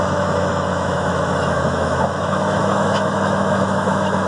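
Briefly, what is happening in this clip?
Caterpillar D6R LGP crawler dozer's diesel engine running steadily while the machine pushes dirt with its blade.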